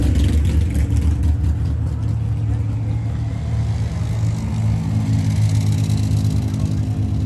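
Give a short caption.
Race car engine revving hard.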